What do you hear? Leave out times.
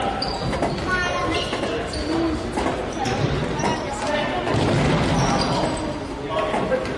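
Indoor futsal play in an echoing sports hall: a ball being kicked and bouncing with sharp thuds, players' voices calling out, and short high squeaks of shoes on the court floor.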